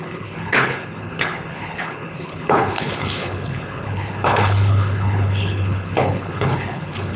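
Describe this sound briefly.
Metal spoon stirring thick batter in a stainless steel bowl, knocking and clinking against the bowl about a dozen times at irregular intervals, each knock ringing briefly.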